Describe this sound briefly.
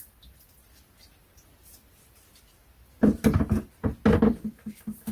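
Metal baking pan knocked and rattled as chicken wings are set into it.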